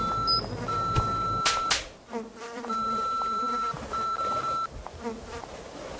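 A high, thin whine that stops and starts in several spells of half a second to a second, with two sharp clicks about two seconds in.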